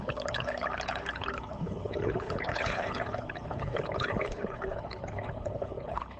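Underwater bubbling and gurgling as large air bubbles rise past the camera, over a constant crackle of many small clicks.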